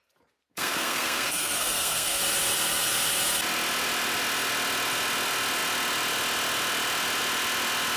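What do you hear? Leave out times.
Pneumatic air hammer rattling continuously, driving an injector removal tool against a diesel injector clamped in a vise. It runs in bursts.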